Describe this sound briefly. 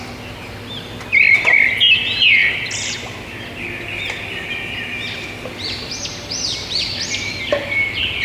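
Small birds chirping in repeated bursts of rapid high notes, with a few sharp clinks of a spoon or spatula against metal cookware.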